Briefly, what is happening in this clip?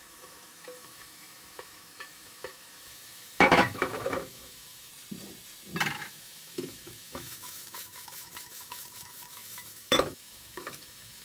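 Fresh tagliatelle and spinach pesto sizzling in a hot frying pan as they are stirred and tossed, with a utensil knocking against the pans.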